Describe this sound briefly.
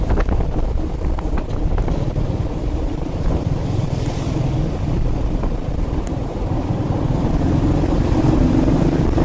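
Motorcycle engine running steadily at road speed, heard from on the bike under heavy wind rumble on the microphone.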